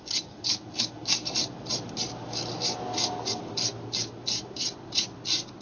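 Hand wire brush scrubbing rust and paint off a truck's metal wheel hub face between the lug studs, in fast back-and-forth scraping strokes at about four to five a second.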